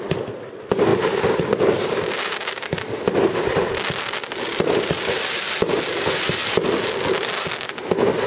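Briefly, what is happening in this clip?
Fireworks display: a dense, unbroken barrage of shell bursts and crackle.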